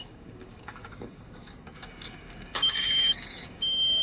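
Railway station ticket vending machine issuing a ticket: a click, then about a second of mechanical whirring under a high beep, then a half-second high beep.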